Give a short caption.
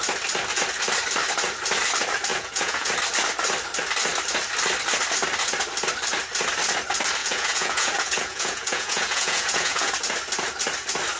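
Vintage mechanical pachinko machine in play: steel balls fired in quick succession by the hand-cranked launcher, a dense, continuous clatter of balls striking the pins and rattling through the machine.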